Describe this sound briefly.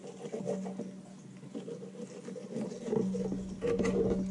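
Fillet knife cutting a crappie fillet on a plastic cutting board.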